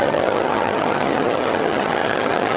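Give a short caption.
Steady, dense hubbub of a large crowded exhibition hall: many voices blur into one even noise, with no single voice standing out.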